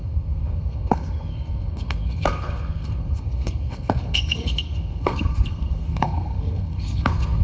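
Pickleball rally: sharp pops of the plastic ball off the paddles and off the hard court, about one a second.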